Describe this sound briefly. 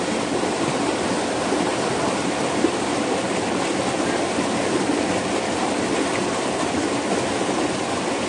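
Small forest stream running steadily over rocks with a continuous splashing rush.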